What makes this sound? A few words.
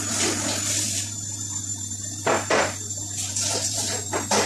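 water tap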